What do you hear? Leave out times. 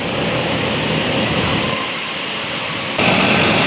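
A twin-engine floatplane's propeller engines drone steadily as it skims across the harbour water.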